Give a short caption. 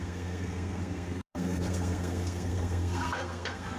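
Oil heating in an aluminium pot over a steady low hum from the stove.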